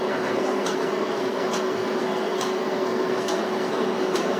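Inside a Los Angeles Metro bus stopped in traffic: a steady hum with the turn-signal indicator ticking evenly, a little more than once a second.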